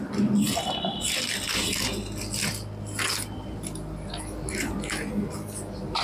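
Irregular crisp rustles and flicks of thin paper, Bible pages being leafed through to look up a verse, over a faint steady low hum.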